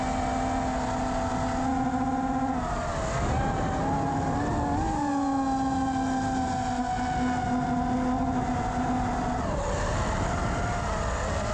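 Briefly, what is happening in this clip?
FPV quadcopter's motors and propellers whining loudly.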